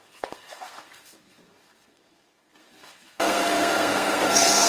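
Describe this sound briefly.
Two short knocks of wood boards being handled in an offcut bin.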